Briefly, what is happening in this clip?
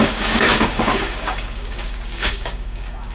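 Trading-card packs and cards being handled.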